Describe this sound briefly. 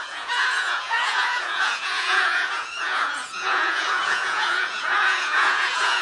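Goffin's cockatoos screeching harshly and almost without a break.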